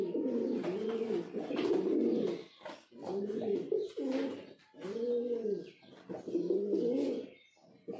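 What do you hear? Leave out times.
Several male Rampuri pigeons cooing, their low coos overlapping almost without pause.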